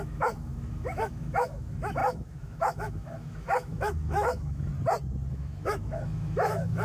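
Dogs barking excitedly over and over, roughly one to two barks a second, over the steady low running of a utility vehicle's engine.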